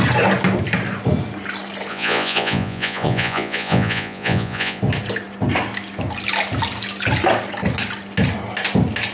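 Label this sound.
kitchen utensil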